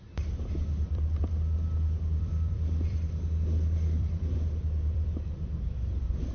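Electric trolling motor switched on with a click about half a second in, then running with a steady low hum until it eases off near the end.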